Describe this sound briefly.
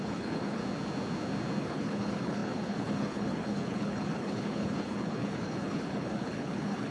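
Steady room noise: an even hiss with a constant low hum and no distinct events.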